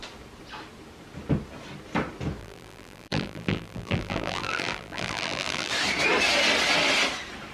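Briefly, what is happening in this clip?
Clear plastic snake-rack tubs knocking and tapping as they are handled.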